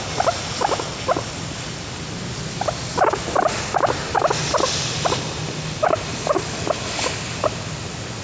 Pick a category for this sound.
Sound effects > Animals